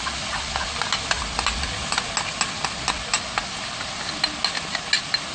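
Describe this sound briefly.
Udon noodles, shrimp and ham sizzling in a nonstick wok.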